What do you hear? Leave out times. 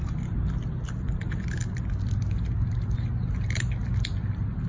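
A dog chewing a raw chicken leg quarter, with scattered sharp crunches as its teeth work through the bone and gristle, clustered in runs. A steady low hum underneath.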